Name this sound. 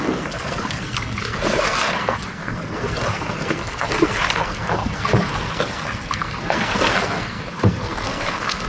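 kayak paddle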